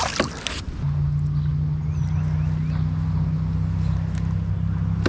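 A few clicks and knocks, then a steady low motor hum that starts about half a second in and holds even.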